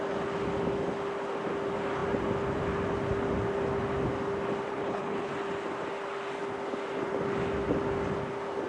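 A steady machine-like hum holding one constant mid-pitched tone, over an even rushing noise.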